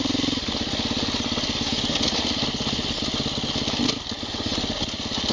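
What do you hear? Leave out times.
Off-road motorcycle engine running under way, heard close up from a camera on the bike.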